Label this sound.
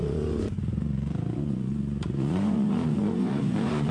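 ATV engine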